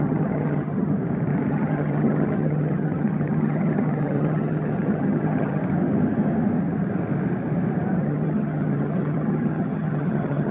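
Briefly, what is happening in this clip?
A pack of dirt-track racing karts running at race speed around an indoor arena oval, many engines blending into one steady, loud buzz that echoes in the hall.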